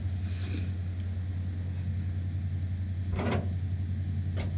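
A steady low hum with a few faint metallic taps and clicks from a hand wrench working a seatbelt-mount bolt in a bare steel truck floor.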